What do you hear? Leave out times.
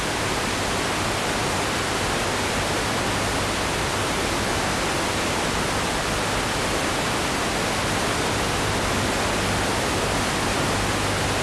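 Loud, steady hiss of radio static from an analog FPV video receiver's audio channel, with a faint low hum underneath.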